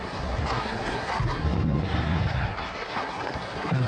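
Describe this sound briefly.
Rushing creek water through a rapid around a kayak, with gusts of wind buffeting the microphone.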